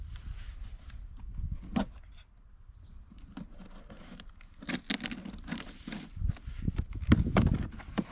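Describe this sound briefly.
Knife slitting the packing tape on a cardboard box, with irregular scrapes, clicks and rustling of the cardboard as the box is handled and its flaps are worked open.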